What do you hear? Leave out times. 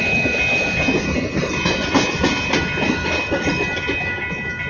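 Freight train of boxcars rolling past a grade crossing: steady rumble and clatter of wheels over the rails.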